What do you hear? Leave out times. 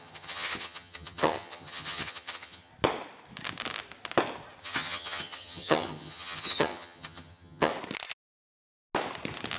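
Aerial fireworks going off: a quick string of bangs and crackling from bursting shells.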